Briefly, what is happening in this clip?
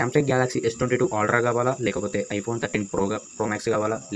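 A man talking in continuous narration, over a steady high-pitched hiss or whine in the background.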